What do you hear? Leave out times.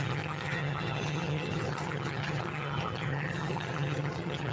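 Chicken curry bubbling as it simmers in a steel pot, with a spatula stirring through it and small clicks against the pot. A low steady hum runs underneath.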